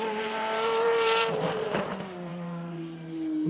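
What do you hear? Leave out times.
Pagani Zonda R's V12 racing engine driven hard on a track.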